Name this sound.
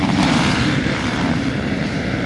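dirt bike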